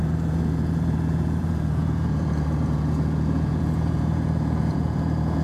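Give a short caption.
CH701 STOL ultralight's engine and propeller running steadily at one constant pitch, heard from inside the cockpit.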